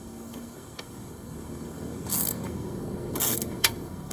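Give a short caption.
Socket wrench working on the power steering pump's mounting bolts through the pulley holes.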